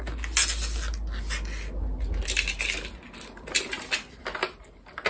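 Parts of a cordless stick vacuum being handled and fitted together: a scatter of small clicks and knocks with light rustling as the aluminium extension tube is pushed onto the handheld unit. The vacuum is not running.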